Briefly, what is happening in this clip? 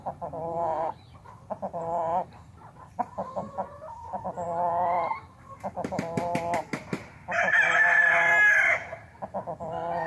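Chickens clucking in repeated short calls.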